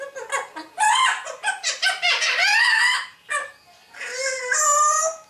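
African grey parrot calling: a string of loud, gliding squawks and whistle-like notes in several bursts, with a longer held call about four and a half seconds in.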